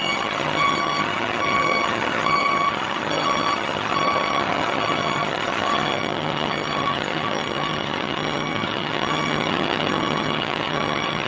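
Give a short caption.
Heavy truck's reversing alarm beeping repeatedly in a steady rhythm over the running truck.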